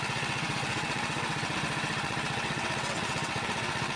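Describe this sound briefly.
Woodland Mills HM130 Max portable bandsaw mill running steadily at a constant speed as its blade is pushed through an oak log, cutting a slab.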